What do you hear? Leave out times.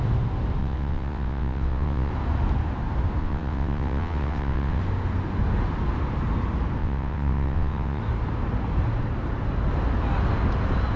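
Steady city street ambience: passing road traffic mixed with wind rumbling on the microphone.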